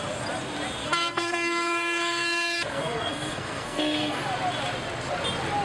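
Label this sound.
vehicle horn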